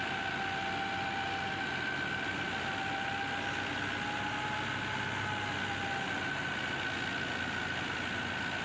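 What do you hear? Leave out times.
Belt-driven wheat thresher running steadily off a New Holland Dabung 85 tractor's engine while being fed wheat: a continuous machine hum with a high whine that wavers slightly in pitch.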